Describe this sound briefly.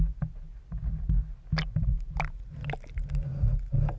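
Underwater sound picked up through a submerged camera housing: an uneven, muffled low rumble of water moving against the housing, with many sharp clicks and pops scattered throughout.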